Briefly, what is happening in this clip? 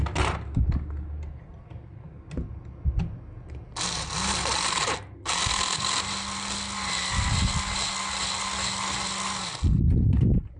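Cordless electric screwdriver running in short bursts as it turns screws in a plastic toy case.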